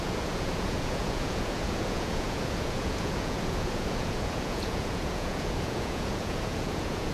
Trees making sounds at night, Taavi Tulev